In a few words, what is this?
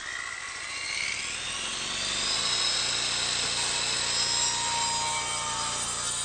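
power tool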